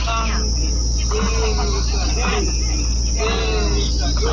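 A steady, high-pitched insect chorus, like crickets, drones on under people's voices that come and go.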